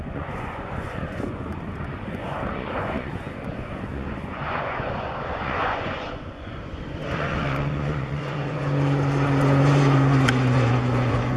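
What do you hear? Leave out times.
Air Tractor AT-802F air tanker's Pratt & Whitney PT6 turboprop and propeller running as the aircraft flies in low and passes close by. A rushing sound grows louder.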